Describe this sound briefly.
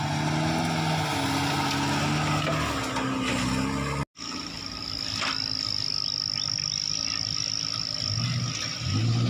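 Small Suzuki Jimny off-road 4x4 engines revving up and down as the vehicles crawl one after another up a rutted grassy track.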